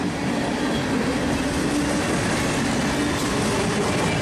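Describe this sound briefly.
Freight cars rolling past close by: a loud, steady rumble of steel wheels running on the rails as boxcars, a tank car and open-top cars go by one after another.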